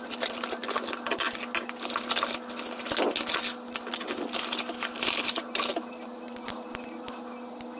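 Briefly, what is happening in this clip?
Small clicks, scrapes and rustles of hands handling the metal body of a Zenza Bronica S medium-format camera.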